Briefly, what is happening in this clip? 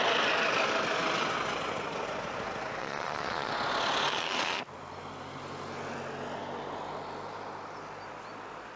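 Ford Model T cars, each with a four-cylinder side-valve engine, driving past on tarmac.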